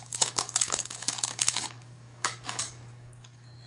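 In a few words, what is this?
card pack wrapper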